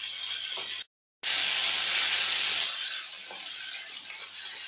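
Minced mutton and goat liver sizzling as they fry over high heat in a kadhai, stirred with a spatula. The hiss breaks off briefly about a second in and turns quieter about three seconds in.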